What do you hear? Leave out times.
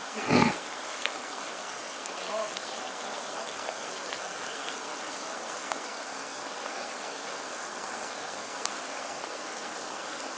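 Steady rushing of a fast-flowing river.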